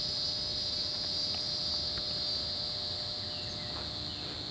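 Steady chorus of crickets and other insects, a continuous high trilling that slowly fades out.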